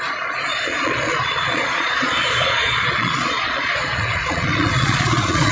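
Street traffic: a steady hiss of cars moving on the road, with a low engine rumble growing louder about three and a half seconds in as a vehicle comes closer.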